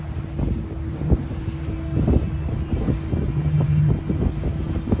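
Boat engine running steadily with a low hum, with wind buffeting the microphone and irregular low thumps.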